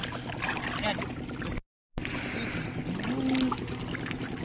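Steady background noise with faint, distant voices, broken by a brief total silence about two seconds in.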